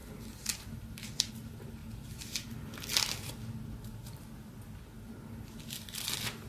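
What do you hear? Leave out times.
Orange peel being cut with a small knife and torn off by hand: irregular short ripping and rasping sounds.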